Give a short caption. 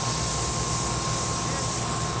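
Demolition-site ambience.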